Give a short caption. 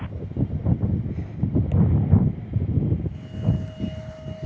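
Gulfstream business jet's engines at takeoff power as it lifts off and climbs out. The low noise swells and fades unevenly with wind on the microphone.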